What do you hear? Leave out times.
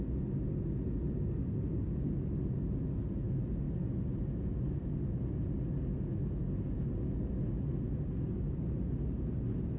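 Steady low drone inside the cabin of an Airbus A321neo in flight: engine and airflow noise, with a few faint clicks.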